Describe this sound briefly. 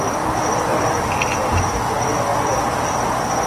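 Crickets trilling: one high, evenly pulsing note that never stops, over a steady low background rumble.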